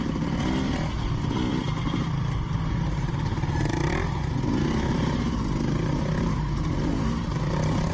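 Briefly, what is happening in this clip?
Off-road motorcycle engine running under load, its revs rising and falling again and again as it is ridden along a trail.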